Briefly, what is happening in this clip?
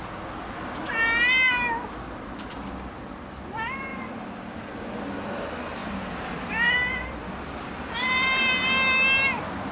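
Domestic cat meowing repeatedly.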